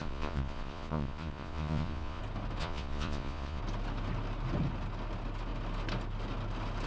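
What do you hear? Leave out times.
Hail and heavy rain hitting the car's roof and windshield, heard from inside the cabin as a loud, steady patter with many sharp individual hits. A steady low hum runs underneath.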